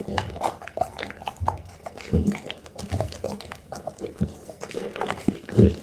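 Pit bull eating raw meat close to a microphone: wet chewing, smacking and licking, with irregular clicks and a few heavier low thuds.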